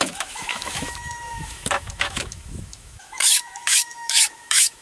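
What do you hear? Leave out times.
A knife blade drawn along a hand-held sharpening rod.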